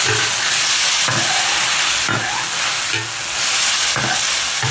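Sauce bubbling and sizzling in a large iron wok as it reduces. A ladle stirs it, scraping and clinking against the wok about once a second.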